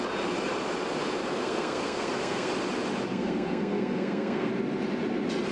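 Kara circular sawmill line running: a steady mechanical din of the saw and conveyors. About three seconds in a higher whine joins it, and there is a sharp tick near the end.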